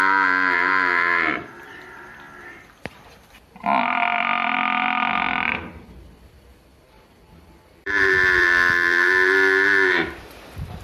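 Water buffaloes, a calf and an adult, calling in turn: three long moos of about two seconds each, the first already under way at the start, with short pauses between.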